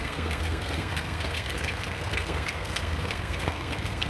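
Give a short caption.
Heavy rain falling steadily, an even hiss dotted with many small ticks of drops, with water spouting from a roof gutter onto the ground.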